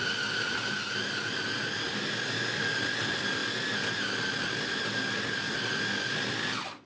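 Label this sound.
food chopper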